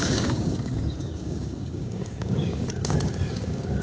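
Small open fire of dry thorny twigs burning, with a soft fluttering of flame and a few sharp crackles about three seconds in.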